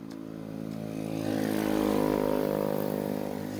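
A motor vehicle passing on the road, its engine growing louder to a peak about two seconds in and then fading.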